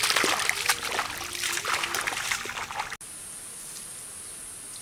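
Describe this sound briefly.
Water splashing and trickling, with many small clicks and knocks.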